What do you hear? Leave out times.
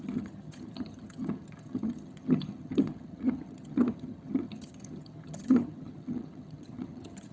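Close-miked chewing of a dry, dusty pressed block of Orsk 'cream' edible clay: crisp cracks and crumbling crunches with a steady chewing rhythm.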